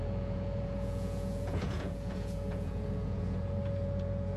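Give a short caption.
Earthmoving machinery running steadily.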